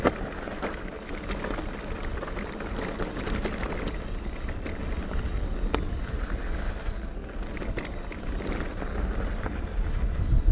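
Wind buffeting the microphone over the rolling noise of an e-mountain bike's tyres on a rough trail, with frequent small clicks and knocks from the bike rattling over stones.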